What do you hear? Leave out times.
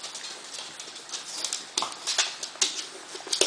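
Puppies' claws clicking and scrabbling on a wooden floor as they wrestle, with irregular sharp clicks and scuffs.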